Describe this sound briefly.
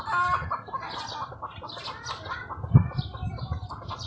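Chickens clucking.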